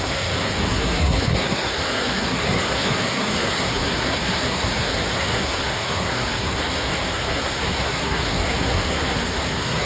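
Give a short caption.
Hail pelting down steadily, a dense even hiss of stones striking leaves and the ground.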